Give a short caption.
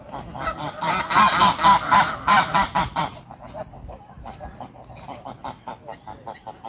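Greylag geese honking.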